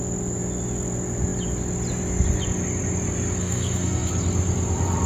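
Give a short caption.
Insects trilling steadily in one unbroken high tone, with short bird chirps scattered through it and a low steady hum underneath.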